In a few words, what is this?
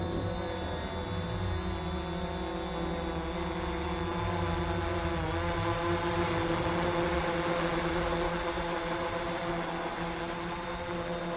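drone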